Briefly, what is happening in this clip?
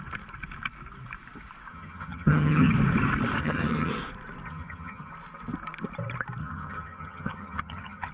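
Open-circuit scuba diver breathing through a regulator underwater.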